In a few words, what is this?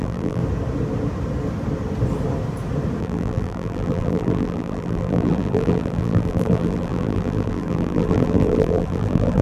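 train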